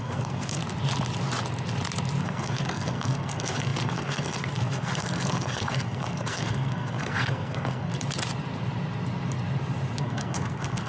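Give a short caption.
Plastic binder sleeves rustling and crinkling as photocard pages are turned and handled.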